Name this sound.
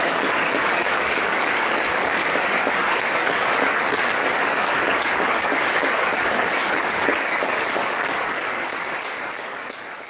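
applause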